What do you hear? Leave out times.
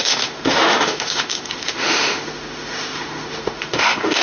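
Plastic bags of LEGO pieces crinkling as they are opened, and small plastic bricks clattering as they are tipped out and spread on a surface.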